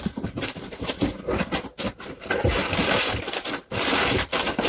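Rustling and crinkling of packaging being handled and unpacked, loudest about four seconds in.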